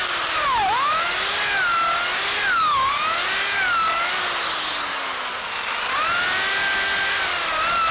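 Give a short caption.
Bosch GSB 16RE corded drill boring into a mango tree trunk with a 10 mm steel twist bit.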